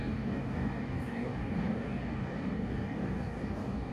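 Cabin noise of a JR Kyushu 305 series electric train running through a subway tunnel: a steady low rumble of wheels and running gear.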